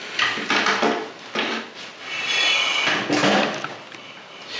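Hard plastic toy figures being handled and set down on a tabletop: scattered light clicks and knocks with some scraping, and a sharper knock about three and a half seconds in.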